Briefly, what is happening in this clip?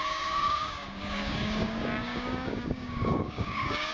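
Engine of a rear-wheel-drive Suzuki Swift drift car revving up and down as it drifts.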